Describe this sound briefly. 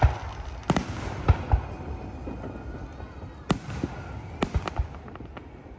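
Aerial firework shells bursting in an irregular series of sharp bangs, about ten in all, each trailing off in an echo.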